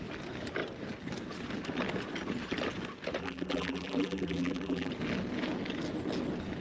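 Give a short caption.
Carrera Hellcat mountain bike being ridden along a trail: steady tyre noise with frequent sharp clicks and rattles from the bike.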